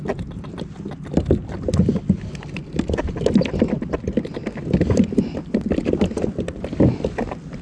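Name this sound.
kayak hull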